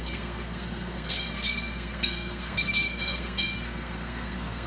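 Kiddie carnival ride running with a steady low rumble from its drive, and from about a second in a quick series of several sharp metallic rings, like a small bell being struck.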